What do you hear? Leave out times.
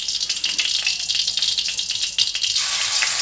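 Ground chili, shallot and garlic spice paste sizzling in hot oil in an aluminium wok.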